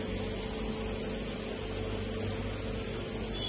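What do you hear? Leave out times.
Steady high-pitched trilling of insects such as crickets, over a low steady hum.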